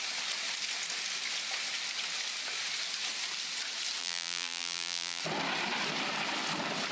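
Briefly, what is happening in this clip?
Heavy hail and rain falling hard on pavement and lawn, a dense steady patter.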